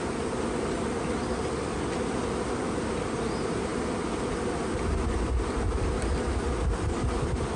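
Honeybees from a freshly installed package buzzing steadily around the hive. Low rumbling bumps on the microphone join in about five seconds in.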